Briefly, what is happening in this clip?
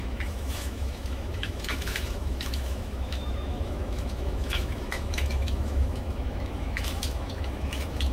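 Gloved hands crumbling and loosening potting soil from a weeping fig's root ball, giving scattered soft crackles and small clicks, with a steady low hum underneath.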